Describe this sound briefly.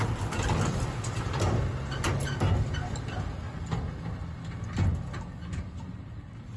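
A tractor engine grows louder as it approaches, with scattered knocks and rattles.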